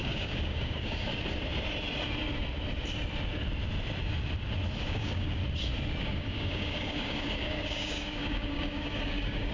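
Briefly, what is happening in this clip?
Double-stack intermodal freight train's well cars rolling past: a loud, steady rumble of steel wheels on rail, with scattered clacks and a steady high ring above it.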